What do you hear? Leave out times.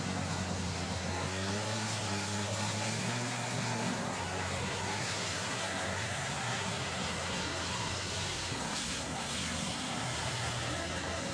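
Diesel engine of a BMP-type tracked armoured vehicle running under load as it drives across mud.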